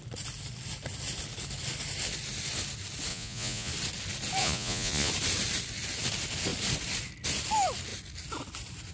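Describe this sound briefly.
Young macaques giving short squeaky calls, each one sliding in pitch, several times through the stretch.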